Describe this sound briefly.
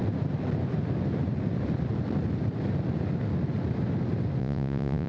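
Honda VFR750's V4 engine running at a steady highway cruise, buried under heavy wind rush on the microphone.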